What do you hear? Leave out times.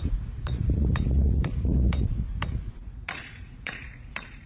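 A wooden stake being hammered into the ground.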